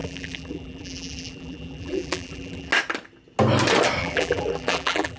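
Aluminium beer cans being finished and dropped or knocked: a sharp clank about three seconds in, then a loud rush of noise and two more short clanks, over a steady low hum.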